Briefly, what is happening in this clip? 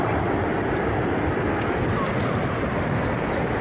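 Steady rushing noise of wind on the microphone, with a few faint high chirps.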